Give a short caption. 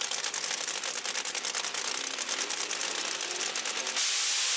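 Supercharged fuel altered drag car's engine idling on the starting line with a fast, harsh crackle.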